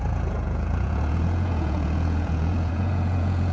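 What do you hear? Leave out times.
Farmtrac 45 tractor's diesel engine running at a steady speed.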